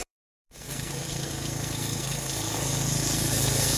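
After a brief dropout, a vehicle engine hums steadily, growing louder as it draws nearer.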